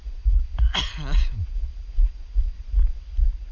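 Low, regular thuds of a runner's footfalls jolting a body-worn action camera, about two to three a second. About half a second in, a short cry falls in pitch.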